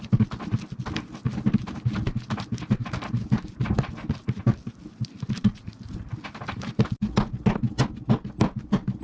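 Soft pumpkin bread dough, with butter worked in, being kneaded by hand by slapping it against a wooden tabletop: a continuous run of wet slaps and thuds, which become sharper and more evenly spaced, about three a second, in the second half.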